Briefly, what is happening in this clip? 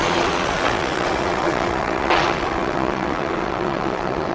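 Airbus A320 jet engines running at taxi power.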